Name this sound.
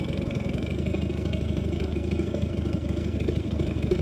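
tractor engine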